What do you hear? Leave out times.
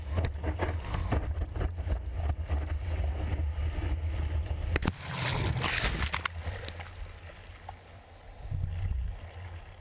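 Seawater rushing and splashing over a surfboard as it is paddled and ridden on a wave, heard through a GoPro mounted on the board's nose, with a heavy low rumble of water against the camera housing.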